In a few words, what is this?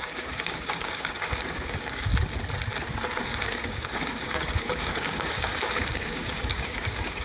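wind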